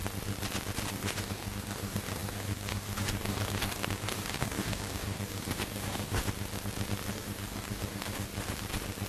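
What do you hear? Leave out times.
Steady hiss and a low hum with frequent small crackles: the surface noise of an old optical film soundtrack, with no distinct sound from the procession itself.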